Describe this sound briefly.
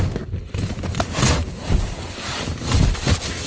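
Household and camping gear handled at close range.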